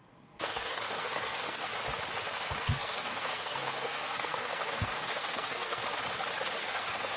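Small waterfall splashing steadily over rocks, a constant rush of falling water that starts abruptly less than half a second in.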